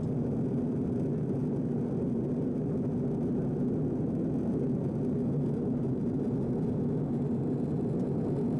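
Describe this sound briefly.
Steady cabin noise inside an Airbus A330-300 jetliner at cruise: an even, low rumble of engine and airflow noise that does not change.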